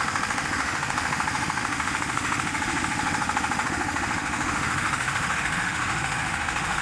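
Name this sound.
diesel engine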